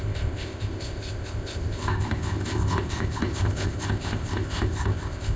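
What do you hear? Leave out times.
Metal utensils clinking, tapping and scraping against a saucepan on a gas stove.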